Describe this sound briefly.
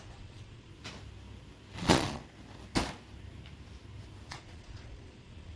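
Folded cotton saree being handled and opened out on a cloth-covered surface: soft rustles and small taps.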